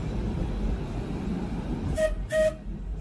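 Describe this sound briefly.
Open-top heritage electric tram running along its rails with a steady low rumble.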